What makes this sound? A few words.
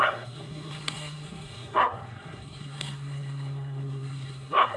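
dog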